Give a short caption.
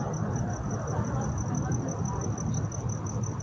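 A cricket trilling steadily at a high pitch in rapid pulses.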